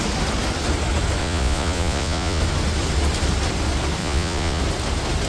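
Steady rain falling, heard as an even hiss over a deep rumble on the microphone, with a single knock right at the start.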